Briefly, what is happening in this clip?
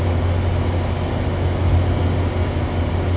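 Steady low hum with an even hiss: background room noise, with no other clear sound.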